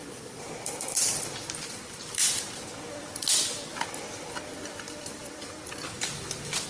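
Dry twigs snapping sharply, three loud cracks in the first few seconds, then fainter crackles and clicks.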